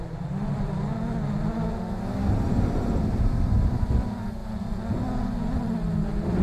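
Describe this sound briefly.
Brushless motors and propellers of a Force 1 F100 Ghost (MJX Bugs 3) quadcopter in flight, their hum rising and falling in pitch as the throttle changes, with gusty wind noise underneath.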